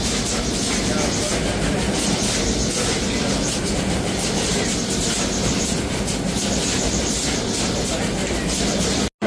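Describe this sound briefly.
Loud, steady din of food-processing machinery running in a factory hall, with a low hum under it.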